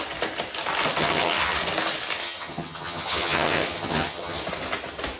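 Crinkling and rustling of the plastic bag inside a box of panko breadcrumbs as it is handled and pulled open: a dense run of small crackles.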